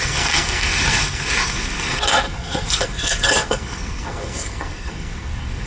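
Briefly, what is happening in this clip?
A plastic tarp rustles and crinkles as it is pulled off.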